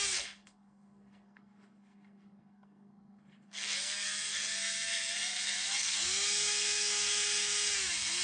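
Twin brushless electric motors and drivetrain of an RC off-road truck revving under radio throttle: a hissing whine that rises in pitch and cuts off about half a second in, then starts again a few seconds later, climbs, holds for a few seconds and winds down near the end.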